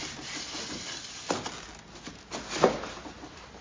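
Short foam offcut pieces being handled and set into the plastic rails of a vertical insulated-concrete-form wall: a light rubbing scrape and two dull knocks, one about one and a half seconds in and one about three seconds in.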